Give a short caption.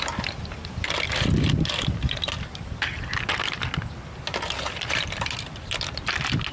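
Snail shells clicking and clinking as they are picked by hand out of a metal pot and dropped onto a plate, many small irregular clicks throughout.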